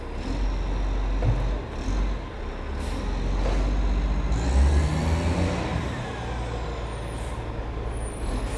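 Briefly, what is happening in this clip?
Diesel rubbish truck's engine running with a steady low rumble as it works along the street.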